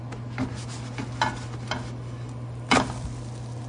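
Pancake frying in a non-stick pan: a soft sizzle with a few scattered sharp pops, the loudest about three seconds in, over a steady low hum.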